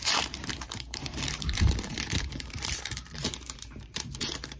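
Foil wrapper of a Pokémon trading card booster pack being torn open, a loud rip about a quarter second in, followed by repeated crinkling and crackling of the foil as it is handled.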